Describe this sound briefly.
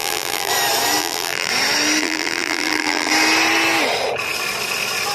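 Huina RC hydraulic excavator's electric motors and pump whining as it digs soil, starting and stopping in repeated stretches, the pitch sagging as each movement eases off.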